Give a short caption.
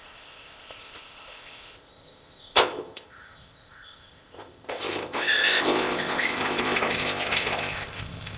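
A sharp metal clank.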